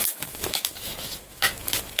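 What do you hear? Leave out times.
A sealed paper tea-bag sachet being torn open and crinkled by hand as the tea bag is pulled out.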